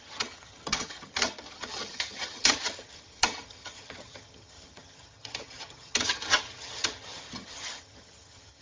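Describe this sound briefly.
Hands working wiring under a snowmobile hood: scattered irregular clicks, taps and rustles of plastic and wire, as a nylon zip tie is pulled tight to bundle the wires.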